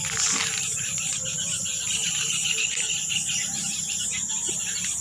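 Insects chirping steadily in the background, a fine even trill, with a brief rustle about half a second in and one sharp click near three seconds.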